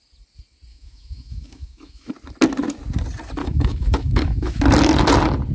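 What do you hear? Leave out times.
Hollow bamboo poles being handled, knocking against each other and the frame in a few sharp separate knocks.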